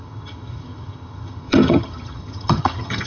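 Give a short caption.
A hand mixing sliced beef in a wet marinade inside a stainless steel pot: irregular squelching and slapping, with the odd knock of the pot.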